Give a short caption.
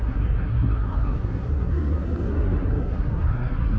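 Road traffic on a multi-lane road.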